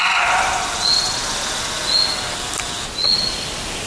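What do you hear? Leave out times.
Roe deer buck barking.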